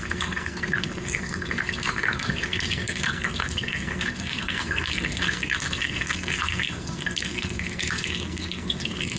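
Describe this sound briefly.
MOSPRO pet water fountain running nonstop, water trickling and dripping from its flower-shaped top.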